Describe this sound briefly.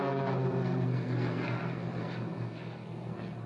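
A four-ship formation of Extra 300-family aerobatic propeller planes passing overhead.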